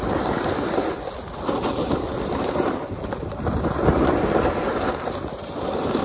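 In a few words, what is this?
snow scraping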